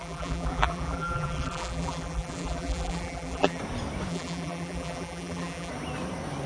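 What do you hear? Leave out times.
Open-air hilltop ambience.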